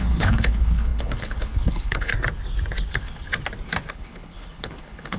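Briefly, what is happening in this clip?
Plastic door-trim parts of a Nissan Pathfinder door panel clicking and knocking as the armrest cover is fitted by hand, ending with the cover snapping into place.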